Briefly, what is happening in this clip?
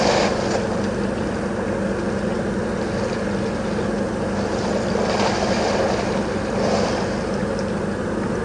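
African elephant wallowing in a muddy waterhole, with short sloshing splashes of water and mud several times.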